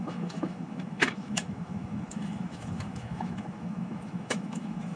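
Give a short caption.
Plastic miniature parts being snipped off their sprue with hobby sprue cutters: a scattering of sharp clicks and snips.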